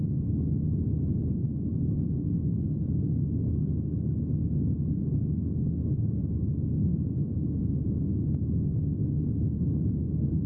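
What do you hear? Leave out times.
Steady low rumble of a Boeing 737's jet engines and rushing air, heard inside the passenger cabin during the climb after takeoff.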